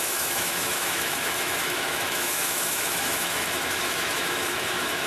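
Steady sizzle and hiss from mini pancakes cooking in butter on a griddle over a lit gas burner, with a faint steady hum under it.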